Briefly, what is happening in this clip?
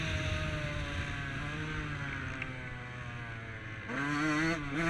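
Dirt bike engine revving up and down as the rider works the throttle around a motocross track, pitch climbing and falling through the gears in three hard surges, heard from the rider's helmet.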